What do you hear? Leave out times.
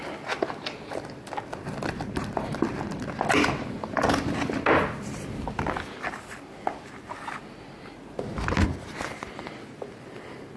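Handling noise from unboxing a phone: crinkling of the clear plastic sleeve around the phone, with scattered taps and knocks of the box and phone against a wooden table.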